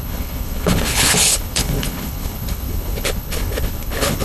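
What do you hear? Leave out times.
Hot glue gun being handled and worked along the edge of a board.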